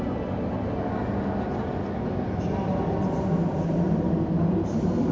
I hope that the main station hall will keep its Psychic powers even after the full scale remodel